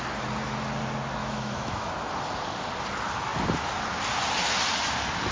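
Road traffic at an intersection: a steady low engine hum from vehicles, then a car passing with tyre noise swelling from about two-thirds of the way in. A brief thump comes about three and a half seconds in.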